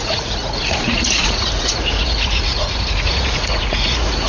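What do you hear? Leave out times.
A hooked carp splashing at the surface close to the bank as it is played in.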